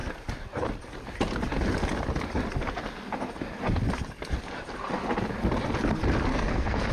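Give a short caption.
Mountain bike rolling fast down a rocky, rooty dirt trail: tyres crunching over rock and dirt, with the bike knocking and rattling on each bump.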